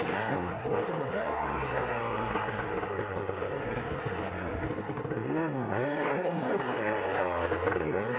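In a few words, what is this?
dirt bike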